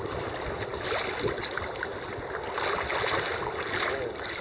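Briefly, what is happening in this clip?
Choppy sea water splashing and slapping against a sea kayak's hull as it is paddled, with irregular louder splashes over a steady wash of water.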